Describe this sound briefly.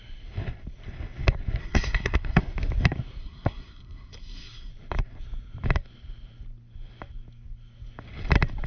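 Skis scraping and crunching over snow on a downhill run, with wind buffeting a body-mounted action camera's microphone and irregular knocks and clicks. Heavier gusts come a few times.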